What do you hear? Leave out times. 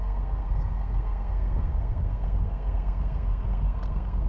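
A work boat's engine running at idle nearby: a steady, even low rumble with a constant hum, unchanging throughout.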